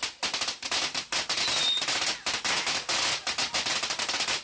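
Ground firework going off: a dense, rapid crackle of many small pops, like a string of firecrackers, stopping suddenly about four and a half seconds in.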